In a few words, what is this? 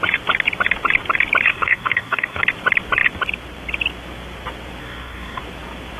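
owl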